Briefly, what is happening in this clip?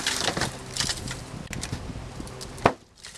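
Footsteps through long grass, crunching and snapping dry twigs and sticks underfoot.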